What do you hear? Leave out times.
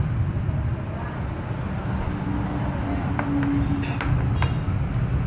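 A steady low rumble of background noise, with a few light clinks of a spoon and chopsticks against ceramic bowls on a glass table.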